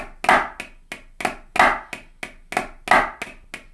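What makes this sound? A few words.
practice pad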